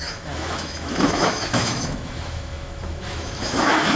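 Woven plastic sacks rustling and scraping as they are lifted and set down, in noisy bursts about a second in and again near the end.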